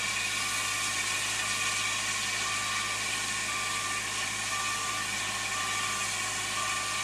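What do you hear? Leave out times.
A steam tank engine standing at a platform, giving off a steady steam hiss over a continuous low hum.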